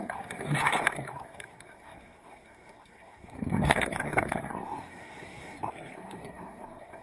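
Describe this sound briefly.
Scuba regulator underwater.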